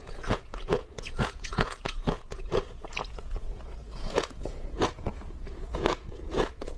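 Frozen matcha shaved ice being bitten and chewed, a continuous run of sharp crunches, several each second.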